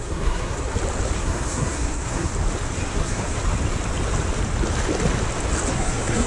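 Small sea waves washing and lapping over shoreline rocks, with wind buffeting the microphone as a steady low rumble.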